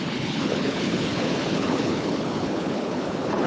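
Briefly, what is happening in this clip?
Small ocean waves breaking on a sandy beach and washing up the shore.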